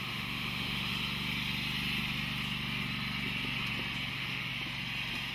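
Engine of a John Deere riding lawn tractor running steadily as it drives past towing a cart. It grows louder to a peak about one and a half seconds in, then slowly fades.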